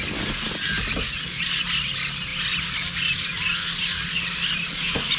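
Many birds around a bridge calling at once: a dense, continuous chatter of short, high squeaky calls.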